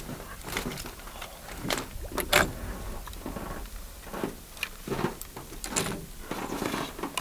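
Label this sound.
footsteps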